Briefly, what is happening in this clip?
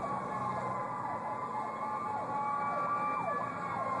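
Fire engine sirens approaching and getting louder.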